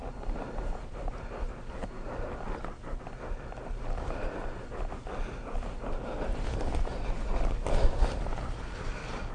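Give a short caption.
Saddle leather, rope and hooves shuffling in sand as a rider dismounts a young colt and stands beside him.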